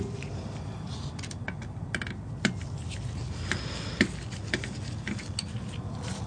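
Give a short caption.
Scattered light clicks and taps of a small precision screwdriver and tiny screws as a camera's metal lens mount is taken apart on a hard tabletop.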